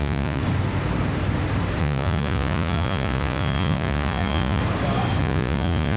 尼加拉瓜公園, Luzhou Dist., New Taipei City - in the Park
in the Park, Children and Old people, Traffic Sound
Rode NT4+Zoom H4n
New Taipei City, Taiwan, March 2012